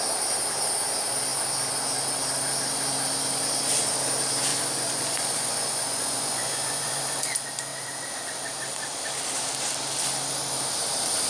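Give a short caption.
Insects droning steadily in a continuous high-pitched buzz.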